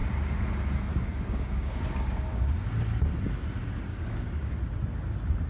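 Wind buffeting a phone's microphone, a steady low rumble, with one brief thump about two and a half seconds in.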